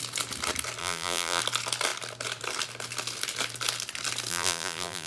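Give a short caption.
Clear plastic wrapper of a trading card pack being torn open and crinkled by hand.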